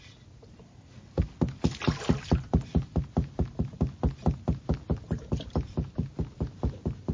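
Rapid, even knocking, about five knocks a second, starting about one and a half seconds in.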